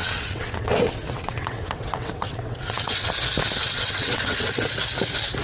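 Handling noise from the camera rubbing against clothing: a few sharp clicks, then from about halfway a dense, fast rattling rustle.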